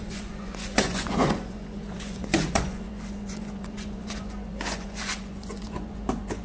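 Cardboard exhaust carton being opened by hand: packing tape torn and flaps pulled back, with scattered rustles, scrapes and knocks of cardboard over a steady low hum.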